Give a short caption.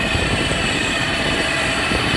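MTZ 920.3 tractor's diesel engine running steadily under load while pulling a plough, growing louder as the tractor comes close.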